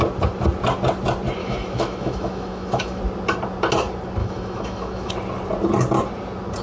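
Small screws and the sheet-steel drive cage of a server case being handled and fitted by hand: irregular light metallic clicks and taps, quick at first and then sparser, with a sharper click about three and a half seconds in and a short cluster near the end.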